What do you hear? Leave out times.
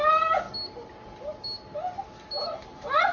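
A large dog whining repeatedly in rising, drawn-out whines while its leg is held and bandaged.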